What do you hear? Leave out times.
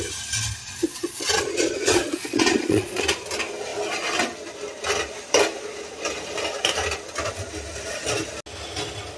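10 mm steel balls rolling along the copper-wire tracks of a marble machine: a continuous metallic rolling rattle broken by frequent, irregular sharp clicks and clinks as the balls drop, land and knock against the wire and one another.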